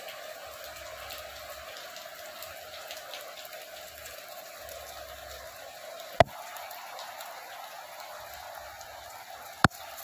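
Steady rain falling on a wet paved rooftop, with two sharp clicks, one about halfway through and one near the end.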